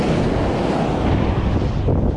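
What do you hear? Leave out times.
Surf breaking on a sandy beach, a steady rushing wash, with wind buffeting the microphone.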